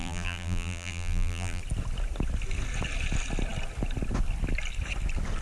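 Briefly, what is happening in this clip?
Water noise picked up by an underwater action camera while diving: a steady low rumble of water moving over the housing, with scattered small clicks and some gurgling.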